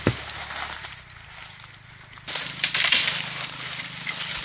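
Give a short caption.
Dry leaves and undergrowth crackling and rustling, with sharp chopping cracks of a machete striking a sapling.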